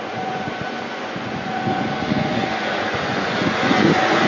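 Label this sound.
engine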